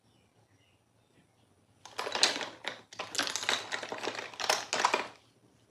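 Makeup items rummaged through by hand: a dense, loud run of clattering clicks and rustling that starts about two seconds in and lasts about three seconds, followed by a few faint clicks.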